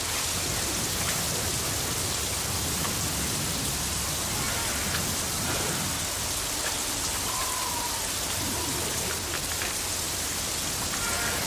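Storm wind blowing at gale force, about 50 knots, with rain, over a sailboat moored in harbour: a steady, loud rushing noise with a heavy low rumble of wind on the microphone.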